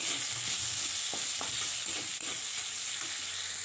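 Pieces of boiled bhat kerela (bitter gourd) sizzling as they fry in oil in a metal kadai. A metal spatula stirs and scrapes the pan, giving scattered sharp clicks over the steady sizzle.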